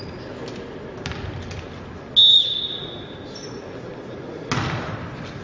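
Volleyball referee's whistle: one blast about a second long, signalling the serve. About two seconds later comes a single sharp smack of the volleyball being struck, echoing in the sports hall.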